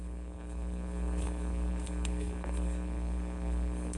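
Steady electrical mains hum, with a few faint clicks in the second half.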